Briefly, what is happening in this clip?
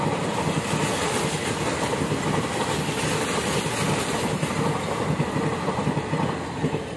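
An ALCO diesel locomotive passes at speed with its horn sounding.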